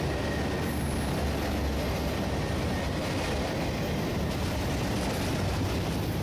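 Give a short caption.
Freight train autorack cars rolling past at close range: a steady loud rumble of steel wheels on rail, with thin high wheel squeals coming and going.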